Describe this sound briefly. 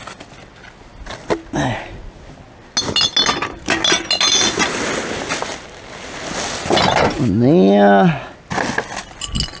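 Glass bottles clinking and knocking against each other as they are pulled out of rubbish and dropped among other empty bottles, in irregular clusters of sharp clinks with a short ring.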